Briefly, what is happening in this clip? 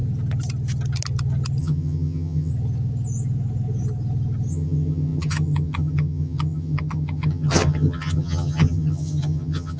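Car cabin sound while driving slowly: a steady low engine and road hum.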